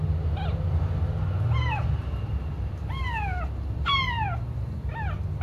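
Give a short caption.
Young kitten meowing over and over.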